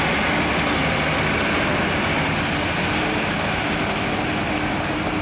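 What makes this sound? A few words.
wheel loader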